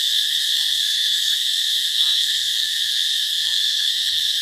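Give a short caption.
A chorus of insects making a steady, high-pitched drone.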